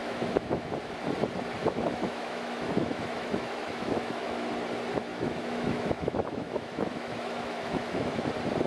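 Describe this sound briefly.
Metal-caged electric floor fan running steadily: a rush of moving air over a constant low hum, with uneven gusts of its airflow buffeting the microphone.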